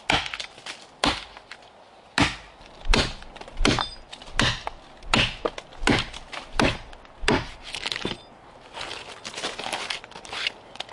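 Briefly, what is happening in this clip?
Axe chopping into a standing tree trunk.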